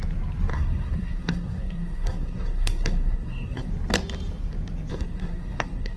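Phillips head screw being turned out of a wooden block by hand with a steel spinner handle and Phillips bit socket: irregular small metallic clicks and taps, the loudest about four seconds in, over a low steady hum.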